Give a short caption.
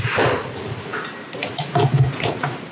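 Scattered faint clicks and taps at an uneven pace.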